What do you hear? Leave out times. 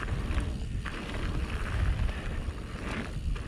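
Mountain bike, a Canyon Spectral, rolling fast down a loose gravel trail: a steady rumble and crunch of tyres on stones with rattle from the bike, mixed with wind buffeting the bike-mounted camera's microphone.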